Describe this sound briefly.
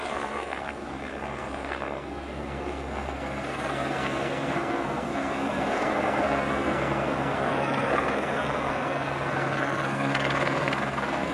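Helicopter flying in and coming down to land.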